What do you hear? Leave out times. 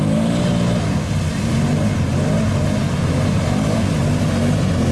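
Off-road vehicle engines revving, their pitch rising and falling again and again over a continuous loud run.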